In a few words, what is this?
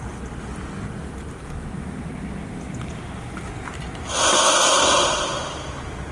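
breath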